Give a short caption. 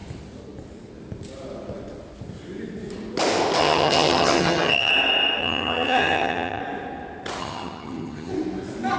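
Volleyball rally in a large, echoing gym: the ball is struck by hands and thuds on the wooden floor several times, with players' voices between the hits.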